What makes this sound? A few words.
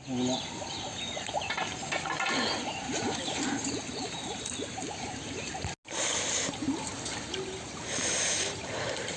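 bell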